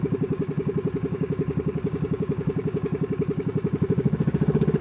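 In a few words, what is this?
boat engine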